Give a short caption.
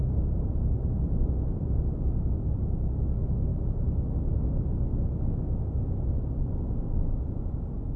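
Mercedes-Benz Actros 1848 tractor's inline-six diesel cruising at highway speed, heard inside the cab as a steady low drone of engine hum and road noise.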